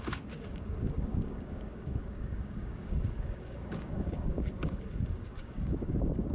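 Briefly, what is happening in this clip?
Wind buffeting the microphone, with a few sharp clicks.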